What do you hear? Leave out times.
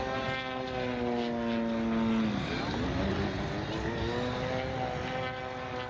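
Propeller-driven aircraft engine droning as it flies past.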